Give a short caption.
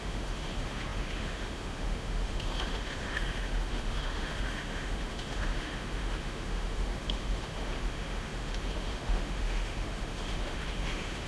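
Canoe paddle strokes in lake water: the blade swishing through and dripping as it comes out, with water moving along the hull, over a constant low rumble.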